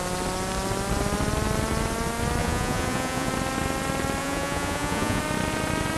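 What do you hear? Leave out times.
A faint buzzing hum with many overtones, rising slowly and steadily in pitch, over a steady hiss.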